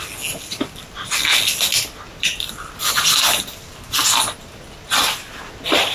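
A person chewing crunchy food close to the microphone: faint crunches roughly every second, with breaths between them.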